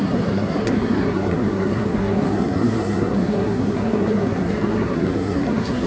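New Holland CR8.80 combine harvester running under load while threshing, heard inside its cab: a loud, steady machine hum with a constant low drone.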